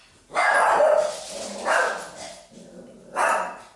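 A dog barking loudly in three bursts, the first and longest starting about half a second in and the last near the end.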